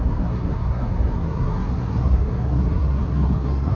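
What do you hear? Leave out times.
Inboard engine of a small river tour boat running steadily as the boat passes close below, with a deep engine hum under the noise.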